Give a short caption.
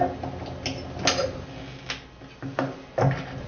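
Phillips screwdriver tightening a screw into a chrome-plated Moen Chateau shower escutcheon plate.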